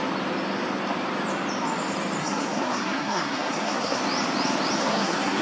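Steady outdoor background noise with faint calls of small birds: scattered soft chirps, a high twittering phrase about one and a half seconds in, and a run of five quick rising high notes about three and a half seconds in.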